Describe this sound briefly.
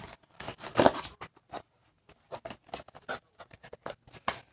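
Handling noise close to the microphone: irregular clicks, taps and rustles as a phone and its cardboard box are handled.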